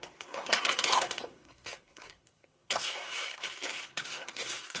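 Packaging being pulled off a plastic meal tray, crinkling for about a second. From about three seconds in, a spoon stirs and scrapes dry granola in the plastic tray: steady crunching with many small clicks.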